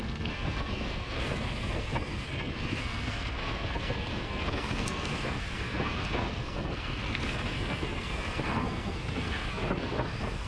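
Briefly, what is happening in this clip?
Steady wind buffeting the microphone of a handlebar-view camera on a mountain bike riding a dirt trail, a continuous low rumble.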